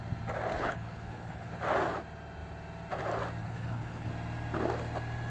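School bus engine running steadily with a low hum, with four short crunching noises about a second and a half apart, the loudest about one and a half seconds in.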